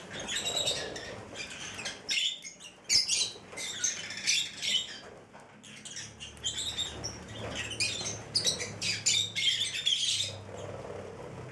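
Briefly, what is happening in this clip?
A flock of rosy-faced lovebirds chattering, many shrill chirps and squawks overlapping in irregular bursts, with brief lulls.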